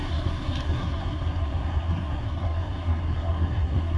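Steady engine drone and road noise inside the cabin of a Lancia Delta HF Turbo driving at a constant speed.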